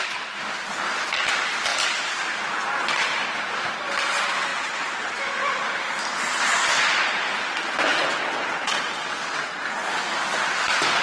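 Ice hockey play on a rink: skates scraping and hissing on the ice, with sharp clacks of sticks and puck at irregular moments, and players' shouts.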